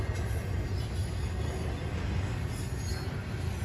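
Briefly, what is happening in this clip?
Intermodal freight train's double-stacked container well cars rolling past, a loud, steady rumble of wheels on rail.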